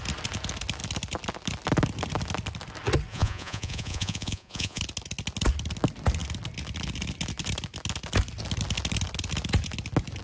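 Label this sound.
firework mortar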